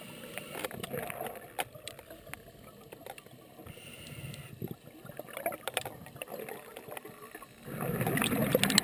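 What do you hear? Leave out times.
Scuba regulator exhaust bubbles heard underwater through a camera housing.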